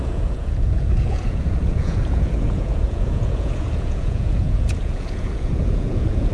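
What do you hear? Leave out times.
Wind buffeting the microphone as a steady low rumble, over small waves washing against shoreline rocks.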